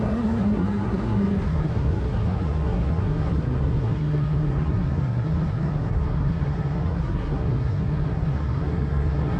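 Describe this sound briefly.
Motorcycle engine running under steady wind rush.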